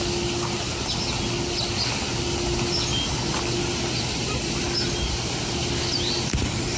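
Small birds give short, scattered chirps over a steady outdoor hiss, with a single sharp knock near the end.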